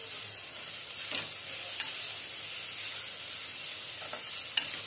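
Onion and cashew mixture sizzling in a frying pan while a spatula stirs and scrapes through it, with a short sharp knock near the end.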